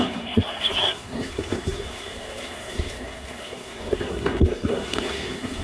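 The tail of a received digital (DMR) radio transmission plays through the computer speaker for about the first second, cut off sharply above the voice range. Low room noise follows, with a few light ticks and a single dull knock about four and a half seconds in.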